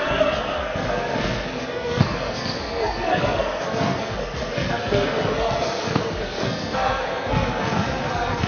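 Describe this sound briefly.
Basketballs bouncing on a wooden gym floor during drills, with voices calling out over the bouncing.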